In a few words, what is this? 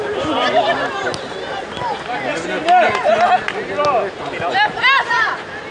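shouting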